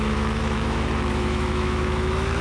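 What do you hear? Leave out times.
Paramotor's Vittorazi Moster two-stroke engine, fitted with a SkyMax titanium exhaust, running with its propeller spinning.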